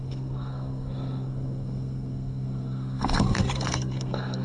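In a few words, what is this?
boat motor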